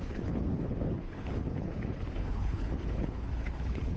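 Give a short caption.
Mountain bike riding fast over a dirt trail: steady wind buffeting the microphone over the rumble of the tyres, with scattered light rattles and clicks from the bike.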